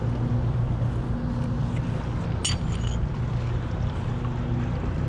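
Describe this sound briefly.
A steady low hum throughout.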